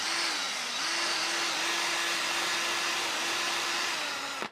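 Power tool spinning a wire brush to scour corrosion and debris out of a driver head's hosel bore. A steady motor whine whose pitch sags under load a few times, then the tool stops with a click near the end.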